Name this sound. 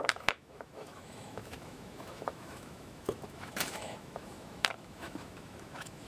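card pack wrapper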